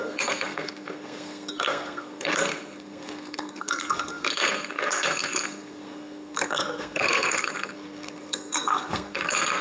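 Ice cubes being spooned from a glass bowl into glass champagne flutes: a metal spoon scraping and clinking on the bowl and ice clinking against the glasses, in a series of short clattering bursts a second or two apart.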